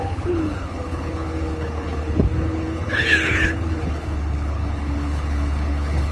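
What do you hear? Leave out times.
Caterpillar 320B excavator's diesel engine running steadily as it digs and loads.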